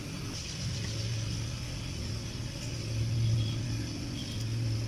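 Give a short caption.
A low mechanical hum that swells and fades.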